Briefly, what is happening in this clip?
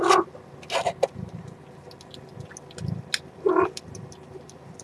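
Kittens and their mother eating wet cat food off a plate, with faint scattered clicks of eating and of a fork on the plate.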